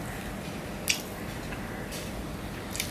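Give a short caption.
Close-miked eating sounds of a man eating rice and curry by hand: wet chewing and squishing, with a few sharp clicks.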